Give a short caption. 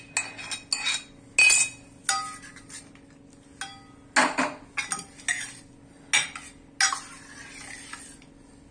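A spoon clinking and scraping against cookware as a spiced, tempered curd mixture is added to more curd and stirred in: irregular sharp clinks.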